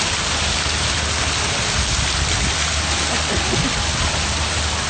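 Fountain jets splashing into a shallow pool: a steady, even hiss of falling water, with a low hum underneath.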